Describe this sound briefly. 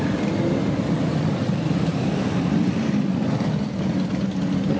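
Many motorcycle engines running together in a slow-moving parade, a steady mixed drone without a break.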